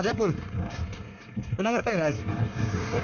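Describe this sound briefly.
Voices speaking over a steady low rumble, most likely a vehicle engine.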